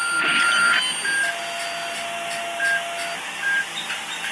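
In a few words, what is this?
patient monitor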